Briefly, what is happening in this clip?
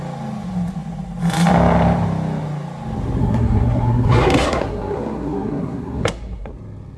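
Jeep Wrangler Rubicon 392's 6.4-litre HEMI V8 through a Borla ATAK cat-back exhaust.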